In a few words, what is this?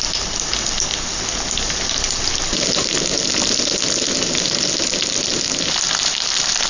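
frying food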